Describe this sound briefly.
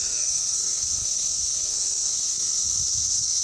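Chorus of Brood X periodical cicadas heard in the distance, a steady high-pitched drone.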